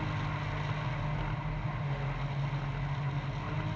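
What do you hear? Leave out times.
Mini jet boat's engine running steadily under way, its pitch wavering slightly up and down with the throttle.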